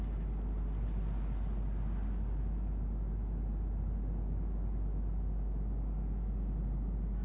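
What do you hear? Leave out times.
Steady low rumble and hum with no distinct events, a continuous background ambience.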